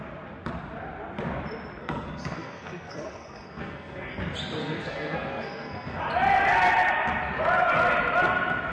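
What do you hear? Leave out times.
A basketball game being played.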